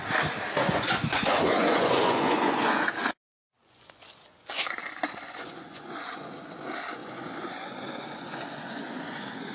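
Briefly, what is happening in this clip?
Skateboards on pavement: several sharp clacks of the board popping and landing over a rolling rattle of wheels on concrete.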